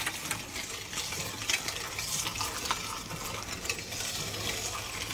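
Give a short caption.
Hand-cranked metal meat grinder turning and forcing meat through its plate: a steady wet squelching and crackling with many small metallic clicks.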